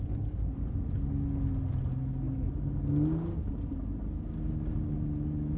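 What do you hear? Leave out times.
Vehicle engine heard from inside the cab while driving a dirt road, over a steady low rumble from the tyres.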